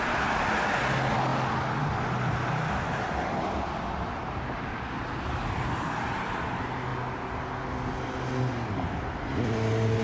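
Road traffic: cars passing along a town street, with a vehicle engine humming steadily underneath. A louder, steady engine hum sets in near the end.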